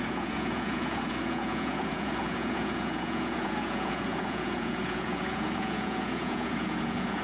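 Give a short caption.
Shantui crawler bulldozer's diesel engine running steadily as the dozer pushes a heap of soil with its blade.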